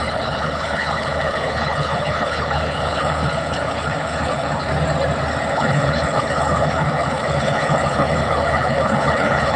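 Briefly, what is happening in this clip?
Komatsu D61EX crawler bulldozer's diesel engine running steadily as the dozer pushes a load of earth and rock.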